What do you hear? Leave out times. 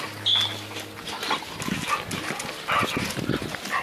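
American Pit Bull Terrier puppies playing with adult dogs: scattered short yips and growls mixed with scuffling.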